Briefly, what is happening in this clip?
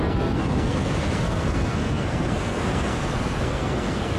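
Ocean surf washing and breaking against a rocky shore, with wind rushing over the microphone.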